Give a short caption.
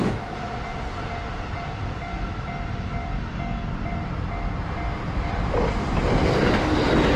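Train running past a level crossing in two loud spells.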